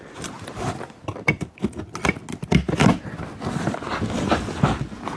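Hands handling a cardboard box: cardboard rustling and scraping with irregular taps and knocks, the loudest a couple of sharp knocks about two and a half seconds in.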